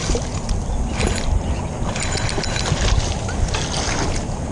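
A small bass splashing at the water's surface as it is reeled in on a jerkbait, over a steady low rumble, with a quick run of sharp ticks a little past two seconds in.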